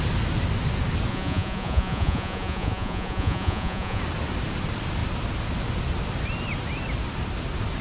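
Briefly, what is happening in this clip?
Large ocean surf crashing against a lava-rock coastline.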